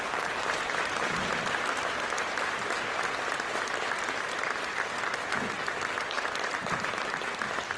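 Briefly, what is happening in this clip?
Large hall audience applauding, dense steady clapping.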